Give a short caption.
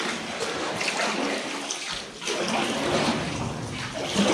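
Paddle strokes in still water.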